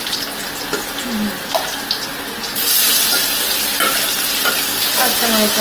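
Sliced onions frying in oil in a metal karai on a gas flame, sizzling steadily, with a metal spatula scraping and knocking against the pan a few times. The sizzle grows louder about three seconds in.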